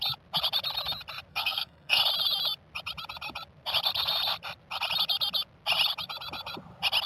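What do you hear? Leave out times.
Japanese tit nestlings calling inside the nest box.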